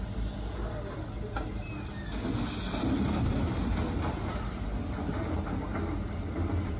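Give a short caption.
Diesel engines of dump trucks running as they drive past on a dirt haul road, a steady low rumble.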